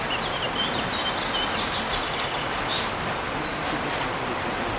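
Small birds chirping in short high notes over a steady rushing background noise.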